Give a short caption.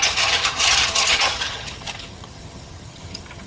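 Screwdriver driving the fan assembly's mounting screws back into the drive cabinet: two spells of rapid clicking.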